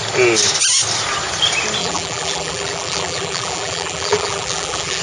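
Steady background of insects buzzing outdoors. About a second in there is a short, loud burst of noise.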